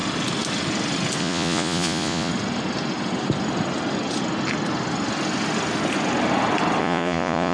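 Steady outdoor background noise, a vehicle-like hum with no clear engine note, growing slightly louder near the end, with a faint click about three seconds in.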